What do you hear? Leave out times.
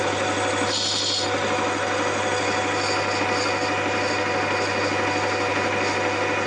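Metal lathe running while a boring bar cuts the bore of a thin-walled brass bush: a steady cutting hiss over the hum of the lathe's motor and gearing.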